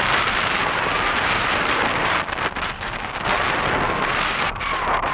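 Wind rushing over a camera mounted on a hang glider's wing in flight, a loud steady buffeting noise that drops briefly at the very end.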